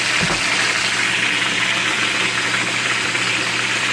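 Pieces of whiting fish frying in hot oil in a skillet, a steady sizzle.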